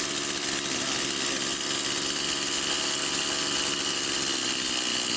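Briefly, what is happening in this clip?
Stihl chainsaw's two-stroke engine idling fast while its idle speed screw is turned down.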